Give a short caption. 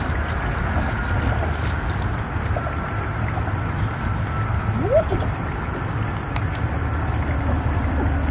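Steady outdoor ambience with a low rumble and a soft trickling hiss of shallow running water.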